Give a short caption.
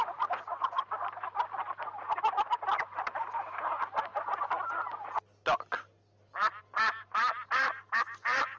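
Domestic ducks quacking.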